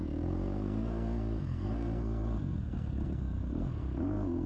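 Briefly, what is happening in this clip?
Off-road racing engine running hard, revving up and down again and again, with the rattle of the machine over rough ground.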